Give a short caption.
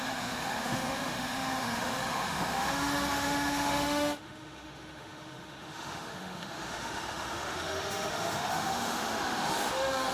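Tractor diesel engine running hard, its pitch slowly rising.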